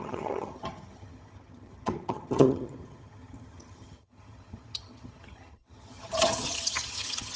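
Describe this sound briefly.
Chopped onions frying in a black non-stick wok.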